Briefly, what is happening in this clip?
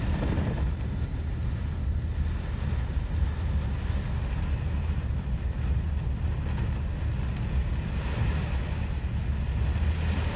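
Inside a car driving through heavy rain and standing water: a steady low rumble of the car and its tyres in the water. Over it.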